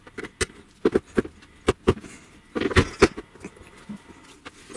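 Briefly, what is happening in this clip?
Small metal linear bearings being pressed by hand into a 3D-printed plastic carriage: scattered clicks and knocks of metal against plastic.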